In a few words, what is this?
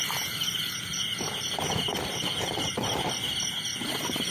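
crickets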